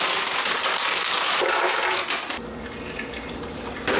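Liquid pouring and splashing into a Vitamix blender jar for a couple of seconds. Near the end a louder steady sound starts up as the blender begins to run.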